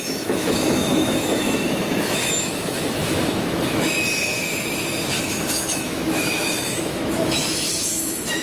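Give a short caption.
Freight train of autorack cars rolling past close by: a loud, steady rumble of steel wheels on rail, with high-pitched wheel squeals coming and going throughout.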